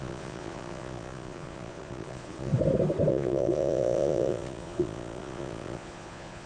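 Underwater bubbling, a burst lasting under two seconds about halfway through, over a steady underwater hiss, with a short pop soon after.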